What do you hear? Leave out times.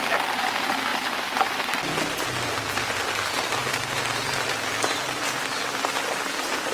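Steady rain falling, with scattered sharp taps of a knife on a cutting board as potatoes are cut into fries.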